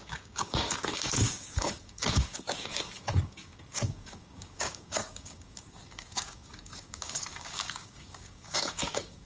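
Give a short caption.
Glossy slime being pressed, pulled out of the cells of a plastic tray and squished together by hand.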